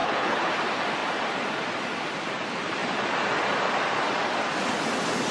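Sea surf breaking on a sandy shore, a steady rushing hiss that swells gently about half a second in and again near the end.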